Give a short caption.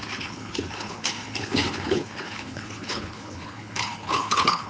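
Ice cubes clinking and rattling against a drinking glass as a plastic straw is worked around in a milk drink, in a scatter of light clicks.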